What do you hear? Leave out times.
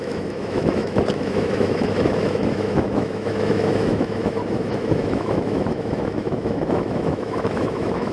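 Motorcycle engine running steadily at cruising speed, heard from a bike-mounted camera with wind rushing over the microphone.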